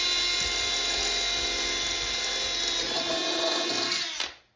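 Milwaukee cordless drill boring a hole through the side wall of a metal cooking pot. The motor whines steadily for about four and a half seconds, then stops abruptly.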